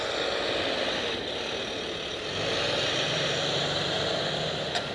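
Large International 7300 pickup truck with a DT466 diesel engine passing close by. Its engine gives a low, steady hum that grows louder about halfway through, over steady wind and road hiss on a helmet camera. A single sharp click comes near the end.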